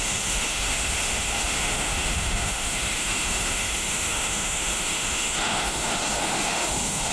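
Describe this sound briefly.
Gas cutting torch hissing steadily as it cuts through a steel truck chassis rail.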